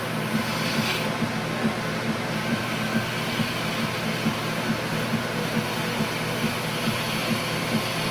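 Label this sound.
wood lathe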